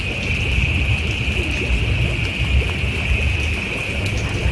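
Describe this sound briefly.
Heavy rain pouring onto flooded ground and foliage, a steady hiss of falling water with scattered drop ticks.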